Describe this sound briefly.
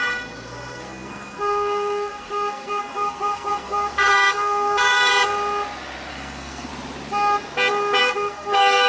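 Car horns honking.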